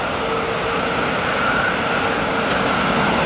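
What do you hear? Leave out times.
Boeing 747's four jet engines running as the airliner rolls out after touchdown on a wet runway.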